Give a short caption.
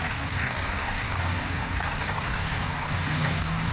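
Steady outdoor ambience: an even, continuous rushing noise with a constant high hiss and a low rumble, without distinct events.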